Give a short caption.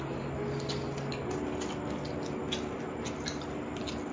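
Close-up wet chewing and squishing of mutton curry and pulao being eaten, with small mouth clicks and smacks scattered through.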